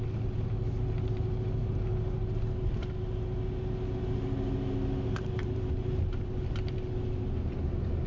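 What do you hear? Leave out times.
Tour bus cabin on the move: a steady low engine and road rumble with a faint steady whine above it, and a few light ticks and rattles.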